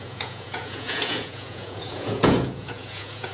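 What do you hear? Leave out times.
Grated white gourd frying in ghee in a stainless steel kadai while a metal spoon stirs and scrapes it, with many small clicks of spoon on pan.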